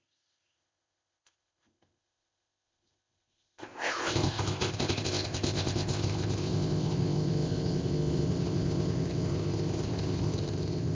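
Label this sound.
lawn tractor engine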